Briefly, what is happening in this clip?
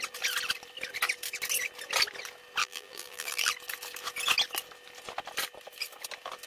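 Eating at a table: slurping of cup noodles and broth, with irregular small clicks and taps of chopsticks and spoons against bowls.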